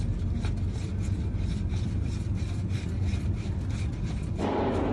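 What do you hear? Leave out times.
Spin-on transmission oil filter on a MAN TGX truck being turned by hand on its mount: gloved hands and the canister rubbing and scraping in short strokes.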